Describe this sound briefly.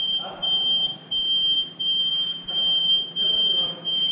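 Warning beeper of a hydraulic scissor platform lift sounding a high, continuous, regularly pulsing beep while the platform lowers, over a low steady hum.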